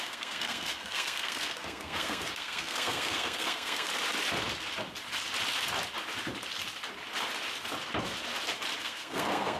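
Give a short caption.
Thin plastic bag crinkling and rustling steadily as it is pulled off a plastic truck-bed storage case, with a few knocks as the case is handled.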